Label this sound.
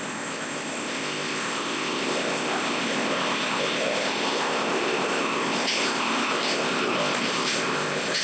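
engine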